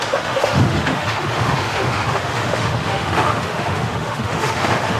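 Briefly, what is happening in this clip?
Small waves washing steadily against the shore, with wind.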